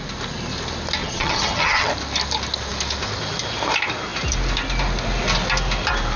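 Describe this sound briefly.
Egg foo young patty deep-frying in a pot of hot oil, the oil sizzling steadily. A metal spatula and a wire spider strainer clink and scrape against the aluminium pot again and again as the patty is turned over.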